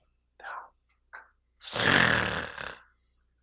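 A man's breathy vocal sounds close on a headset microphone: a few short soft breaths, then one long breathy exhale lasting about a second.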